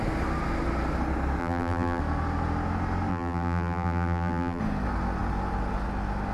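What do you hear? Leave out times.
Yamaha MT-15's 155 cc single-cylinder engine through its stock exhaust, ridden at speed.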